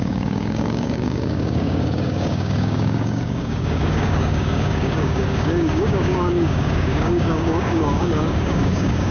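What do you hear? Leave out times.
Trike engine running while riding.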